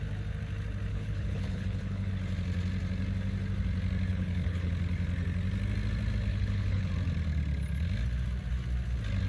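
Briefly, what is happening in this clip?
Heavy diesel engine of earthmoving equipment running steadily.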